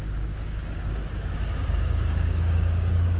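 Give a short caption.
Expedition truck's diesel engine running steadily on a dirt mountain track.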